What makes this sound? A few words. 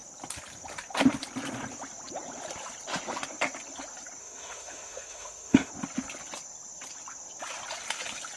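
water pump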